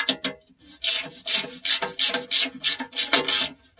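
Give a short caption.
Ratchet wrench clicking as the bolts on an excavator final drive's cover plate are backed out. The clicks come in short runs.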